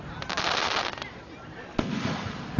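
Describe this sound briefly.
Aerial fireworks shells bursting, four sharp bangs at uneven intervals.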